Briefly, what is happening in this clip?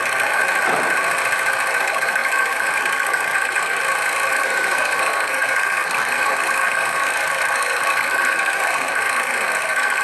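A steady, loud machine hum, like a motor running.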